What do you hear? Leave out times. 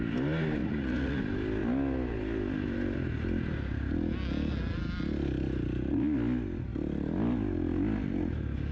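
Motocross dirt bike's engine revving up and dropping back again and again as the rider throttles on and off through the corners and gears, with rattling from the bike over the rough ground.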